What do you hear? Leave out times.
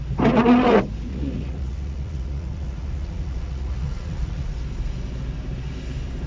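Heard from inside a car driving on a wet street: a steady low drone of engine and tyres.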